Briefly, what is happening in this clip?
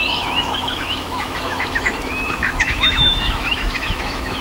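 Wild birds chirping and calling, many short overlapping calls throughout, over a steady low background noise.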